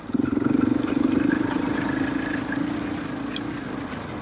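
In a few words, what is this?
motorcycle engine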